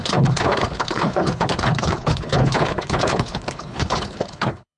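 Hail and rain pounding on a car, a dense, irregular clatter of hard hits that cuts off abruptly near the end.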